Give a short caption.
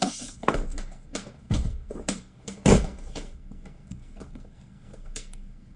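Aluminium card cases being handled and moved.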